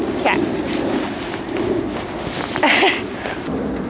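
Horse walking on soft dirt arena footing, its hoofbeats faint under a steady low outdoor rumble. A brief spoken 'okay' comes just after the start, and a short vocal sound near three seconds.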